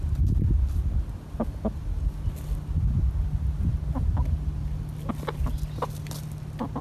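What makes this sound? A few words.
chicken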